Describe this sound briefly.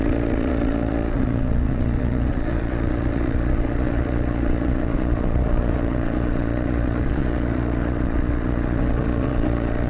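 Kawasaki KLR650's single-cylinder four-stroke engine, fitted with a Lexx aftermarket exhaust, running under way from the saddle.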